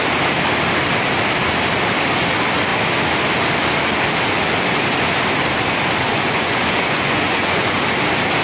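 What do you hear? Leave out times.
Rain falling steadily, a loud, even hiss with no let-up.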